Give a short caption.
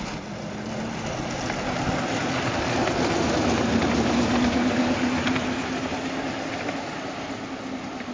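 A 7.25 inch gauge Co-Co battery electric miniature locomotive passing by, running light engine: a low electric hum with wheels running on the rails.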